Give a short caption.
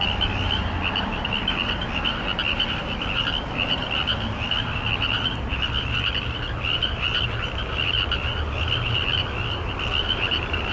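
A chorus of frogs calling in fast, repeated high-pitched trills, many voices overlapping continuously, over a low steady rumble.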